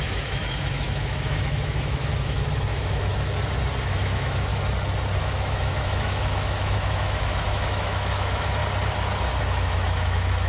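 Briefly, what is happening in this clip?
Scania R tractor unit's diesel engine idling, a steady low rumble.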